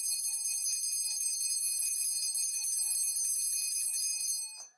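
Small hand-held bells ringing with a steady, high metallic shimmer as they are played in a Chinese ensemble with flute and erhu. The ringing cuts off suddenly about four and a half seconds in.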